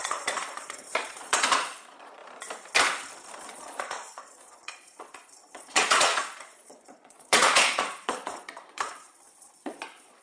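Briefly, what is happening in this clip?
A showdown rally: the ball, which has metal beads inside, rattles as it rolls across the wooden table.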